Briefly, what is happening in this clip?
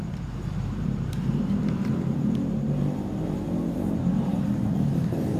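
A low, steady engine rumble that grows steadily louder.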